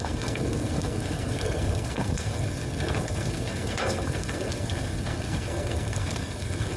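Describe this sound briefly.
Brush fire burning in the rain: a steady hiss of rain and fire with the wood crackling, broken by several sharp pops.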